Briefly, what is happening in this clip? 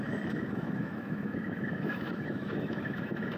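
Rostock delta 3D printer printing, its stepper motors buzzing and whining without a break as the print head darts quickly about, with a steady high whine over a fast-changing chatter.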